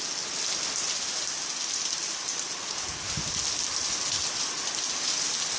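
Heavy rain pouring down onto a flooded gravel yard and its puddles: a steady, dense hiss of downpour with scattered splashing.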